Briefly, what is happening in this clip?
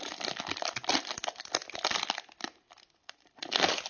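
Clear plastic shrink wrap being torn and peeled off a cardboard box, crinkling loudly in two long stretches.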